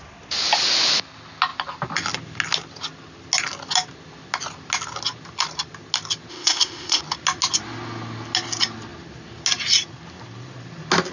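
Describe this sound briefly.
Metal spoon knocking and scraping against a glass bowl while thick cream is spooned out of it, making a string of sharp, irregular clinks. A short hiss comes just before them.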